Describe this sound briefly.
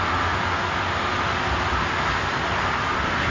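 Steady noise inside a metro carriage: a low rumble under an even hiss, unchanging throughout.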